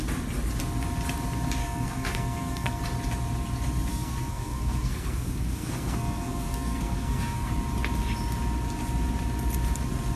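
Room tone of a large shop: a steady low rumble with a faint steady hum, and a few light clicks scattered through it.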